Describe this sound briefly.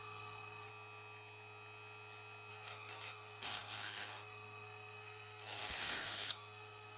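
Powermat multi-function electric sharpener running with a steady motor hum.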